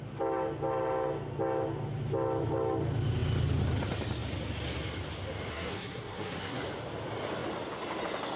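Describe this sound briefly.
A train approaching with a low running drone that builds steadily. It sounds its multi-tone horn in a few short blasts.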